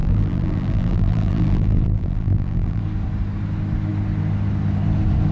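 A John Deere tractor's diesel engine and a New Holland FP230 forage harvester running steadily under load as the harvester picks up and chops a windrow of hay, a constant even drone.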